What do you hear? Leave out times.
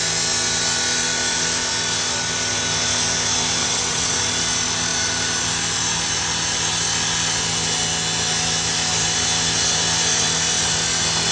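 Firefighter's gas-powered rotary saw running steadily at full speed, its blade cutting into the metal body of a garbage truck with a constant high grinding hiss over the engine's hum.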